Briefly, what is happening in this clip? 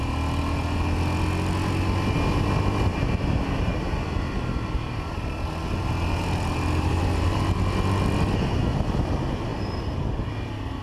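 A 1979 Yamaha XT 500's single-cylinder four-stroke engine running on the road under wind rush, its pitch rising and falling through the gears.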